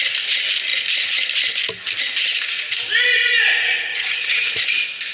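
Airsoft gunfire: dense, irregular rapid clicking of airsoft rifles firing, starting about a quarter of half a second in. A short voice call rises over it about two and a half seconds in.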